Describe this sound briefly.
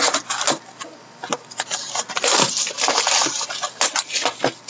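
Trading card packs being torn open and the cards handled: irregular bursts of crinkly wrapper tearing and rustling, with small clicks as cards are sorted and stacked.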